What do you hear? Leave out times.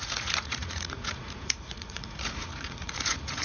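Hands handling small packing items: plastic packaging crinkling and rustling in short bursts, with light clicks and taps of a plastic organiser drawer and small objects being set down.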